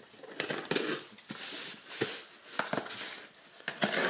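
A small knife blade slitting the packing tape along the seam of a cardboard box: several short, scratchy strokes with a few sharp clicks between them.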